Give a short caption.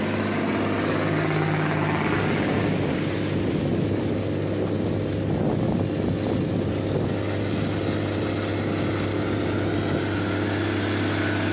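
Engine of a river launch running steadily, heard from on board: a deep, unbroken hum.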